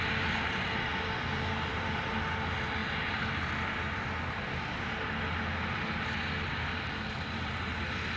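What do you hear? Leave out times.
Claas Lexion combine harvester at work in wheat: the steady mechanical din of the engine and threshing machinery, with a constant hum running through it. The loudness swells and eases slightly as the machine moves along the crop.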